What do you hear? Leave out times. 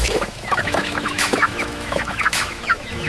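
A batch of young chickens chirping and clucking in many short calls as they are tipped out of plastic tubs and baskets, with scattered knocks from the tubs being handled.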